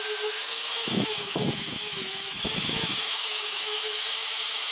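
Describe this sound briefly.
Angle grinder with a wire wheel running against a rusty axe head: a steady motor whine over a high scratchy hiss.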